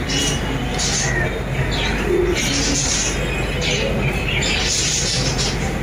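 A few faint, brief rustles against a quiet room as hands pick small candied-fruit pieces from a lid and set them on a cake.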